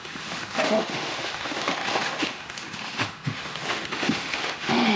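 Paper and plastic packaging rustling and knocking as craft supplies are handled and sorted by hand in a plastic storage tote, with short bits of voice about a second in and near the end.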